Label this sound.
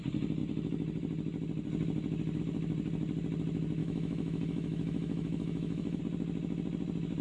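motorcycle exhaust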